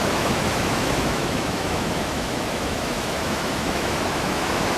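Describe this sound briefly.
Ocean surf breaking on a rocky lava shoreline.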